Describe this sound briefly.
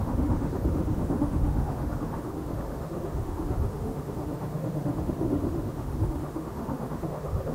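Narrow-gauge 2-8-0 steam locomotive No. 315 working a passenger train far off, heard as a faint, steady low rumble. Wind buffets the microphone at the same time.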